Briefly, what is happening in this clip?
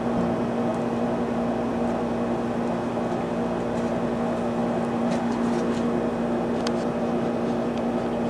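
A steady hum of an unseen machine with a constant low drone.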